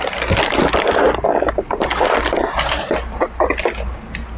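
Clear plastic bag crinkling and rustling as it is handled, with small irregular clicks and taps of things being picked up.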